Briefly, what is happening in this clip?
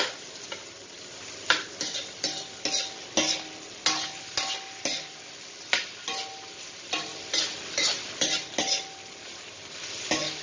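Chicken wings, onion and garlic sizzling as they are sautéed in a heavy pan, with a utensil clacking and scraping against the pan as they are stirred.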